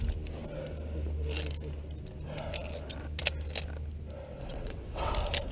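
Via ferrata climbing gear: steel carabiners jangling and scraping on the steel safety cable and against rock, with a few sharp metallic clicks about halfway through and a quick cluster near the end.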